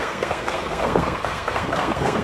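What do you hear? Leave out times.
A long goods train of open-top freight wagons rolling past close by. The wheels clatter steadily over the rail joints.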